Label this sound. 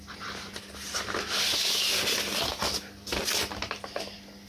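record sleeve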